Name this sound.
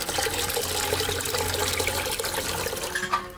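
pouring water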